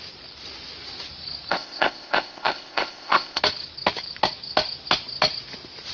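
Machete blade striking a wooden stick, about a dozen quick, sharp chops at a steady rate of roughly three a second. They start about one and a half seconds in.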